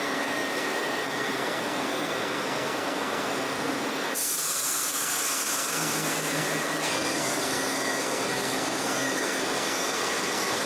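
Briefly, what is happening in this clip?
Bombardier R62A subway train standing at the platform, its onboard equipment running with a steady hum and a thin high whine.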